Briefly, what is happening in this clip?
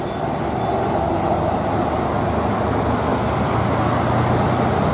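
Diesel engine of a loaded Hino dump truck running hard under load, a steady rumble mixed with passing road traffic.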